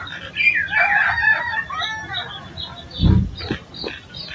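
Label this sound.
rooster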